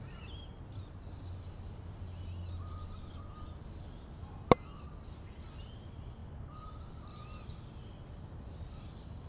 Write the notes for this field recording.
Early winter morning, Birds awake before the city .( Neil Mad )